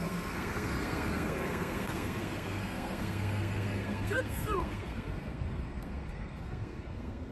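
Street traffic noise with a bus going by, a low engine hum swelling in the middle and fading toward the end.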